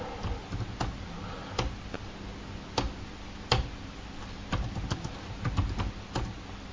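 Typing on a computer keyboard: irregular keystrokes, with several louder single key clicks spaced a second or so apart.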